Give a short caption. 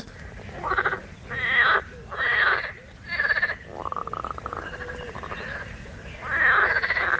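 Frogs croaking.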